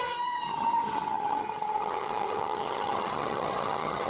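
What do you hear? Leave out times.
WAP-4 electric locomotive's horn sounding as the express comes up.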